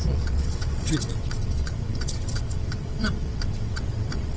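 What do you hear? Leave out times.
Idling truck engine, a steady low hum heard inside the cab, with light clicks and crinkles of lettuce and foil being handled.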